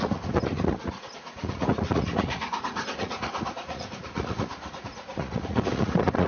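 Wind buffeting the microphone over the working exhaust of HSB narrow-gauge steam locomotive 99 7241-5, a 2-10-2 tank engine, climbing toward the summit while still out of sight.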